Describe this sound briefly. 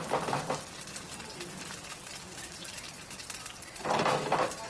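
Seafood pajeon sizzling steadily in oil in a nonstick frying pan over a gas burner.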